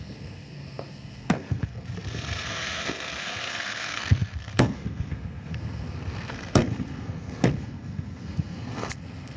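Aerial firework shells bursting in the sky: about six sharp bangs spread over ten seconds, with a steady hiss for a couple of seconds between the first and second bangs.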